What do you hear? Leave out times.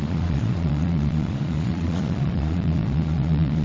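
Steady low rumble of an ice arena's room noise, the hum of its air handling.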